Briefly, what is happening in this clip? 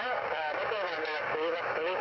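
A distant station's voice received over an HR2510 10-metre radio's speaker on 27.085 MHz (CB channel 11), talking continuously through a steady static hiss and too garbled to make out.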